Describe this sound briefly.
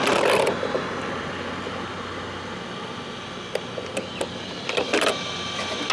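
Traxxas Slash 4x4 RC monster truck driven by a Castle 1415 brushless motor, its motor giving a high whine in bursts of throttle as it pulls away and fades into the distance.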